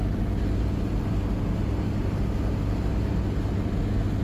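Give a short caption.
1991 Mercury Capri's 1.6-litre four-cylinder engine running steadily as the car is driven, under a heavy, even rush of wind and road noise.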